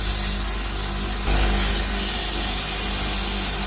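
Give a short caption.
A power tool runs with a steady hum while wood is worked against it, making a rasping, sanding hiss that grows louder and softer in spells.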